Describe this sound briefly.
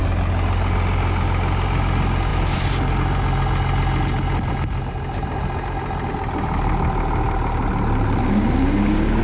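International 856 tractor running steadily while pulling a New Holland forage chopper through grass.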